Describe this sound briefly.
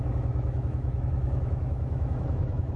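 Semi-truck's diesel engine running steadily under way, a deep rumble with road noise as heard from the cab.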